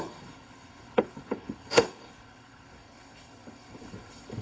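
Plastic cooler knocking and clacking as it is handled and rocked in homemade steel tab mounts, the slight play between the tabs and the cooler's holes letting it shift. About five sharp knocks come in the first two seconds, then a pause, then more knocks near the end.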